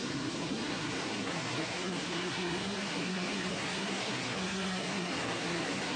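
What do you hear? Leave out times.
Light Modified pulling tractor running flat out on engines taken from WWII tanks, dragging the weight sled down the track on a full pull. A loud, steady engine drone whose pitch wavers slightly.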